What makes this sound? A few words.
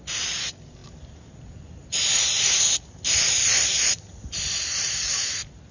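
aerosol spray can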